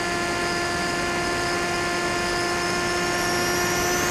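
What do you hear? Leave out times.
Brushless motor and propeller of a Tek Sumo FPV flying wing (Multistar Elite 2306 2150KV motor) running under power in flight, a steady whine.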